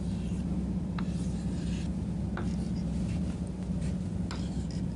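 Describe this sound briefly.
Chalk scraping across a chalkboard as lines and small circles are drawn.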